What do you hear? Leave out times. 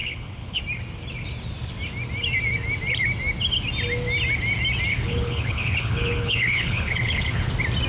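Many small birds chirping in a dense, continuous chorus over a steady low rumble.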